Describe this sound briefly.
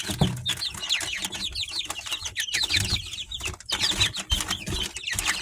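A brood of young chicks peeping in a dense, continuous chorus, with wings flapping as they scramble in the brooder.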